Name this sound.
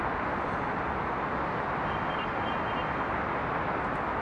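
city traffic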